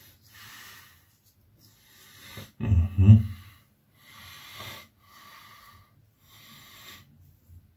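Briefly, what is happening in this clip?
Straight razor with a Russian Damascus blade scraping through lathered stubble on the neck and jaw in short strokes, about a dozen at irregular intervals.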